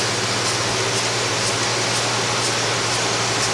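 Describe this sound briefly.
Liebherr R962 Litronic hydraulic crawler excavator's diesel engine running steadily under work.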